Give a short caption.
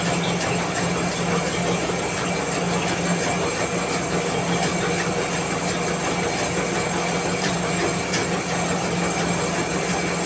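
Mini rice mill running steadily while milling rice: a steady hum under dense, unbroken machine noise.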